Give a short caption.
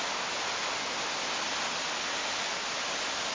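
Whitewater of Josephine Falls rushing and tumbling between large boulders: a steady, loud, unbroken rushing of water.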